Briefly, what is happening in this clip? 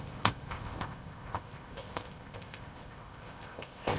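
Sharp metal clacks and knocks from the door and latch of a small steel Winnerwell wood stove being handled.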